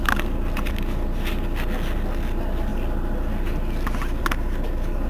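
Mercedes-Benz Citaro Facelift city bus engine idling steadily, with a few faint clicks over the low rumble.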